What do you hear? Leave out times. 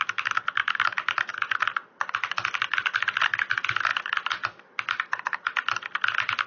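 Fast typing on a YMDK SP64 aluminium split mechanical keyboard fitted with Tangerine linear switches, its case damped with tape mods.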